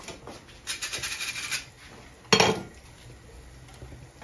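About a second of crisp rustling as fried dough cookies and paper towel are handled on a glass plate, then a single sharp clack of dishware about two and a half seconds in.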